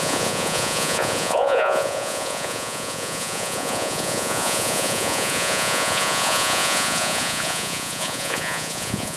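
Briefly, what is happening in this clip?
Fire hose stream spraying water, a steady rushing hiss that runs through the run.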